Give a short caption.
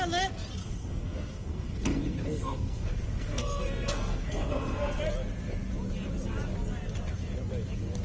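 Open-air ballfield ambience: a steady low rumble with scattered distant voices calling and chattering across the field.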